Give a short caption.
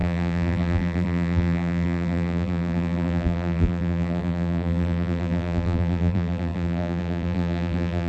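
Distant container freight train rolling past.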